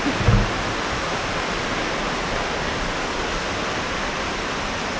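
Steady rushing of a fast mountain river, an even broad hiss with a low rumble beneath. There is a brief low thump about half a second in.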